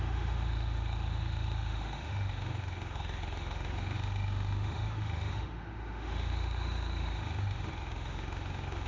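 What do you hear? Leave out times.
Sonalika DI 740 tractor's diesel engine running while it moves a trolley loaded with soil, revving up and easing off several times.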